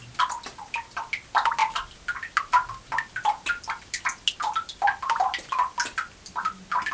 Arâches-la-Frasse, France - Coal mine
Drops falling onto the ground into an underground lignite mine. It's an especially dirty place as the coal is very dark and greasy.
10 June 2017